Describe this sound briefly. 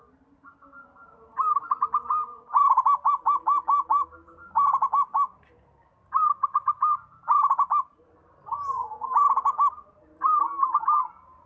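Zebra dove (perkutut) cooing.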